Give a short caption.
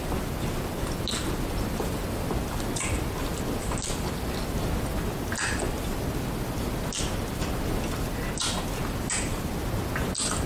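A person chewing food, with wet mouth smacks and clicks.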